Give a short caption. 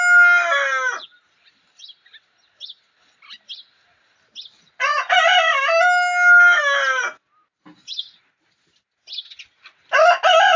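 Rooster crowing repeatedly.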